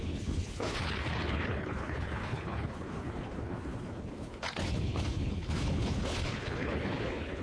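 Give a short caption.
Napoleonic field cannons firing in a battle.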